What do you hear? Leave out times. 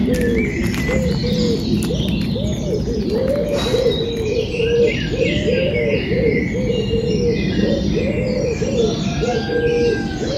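Outdoor birdsong.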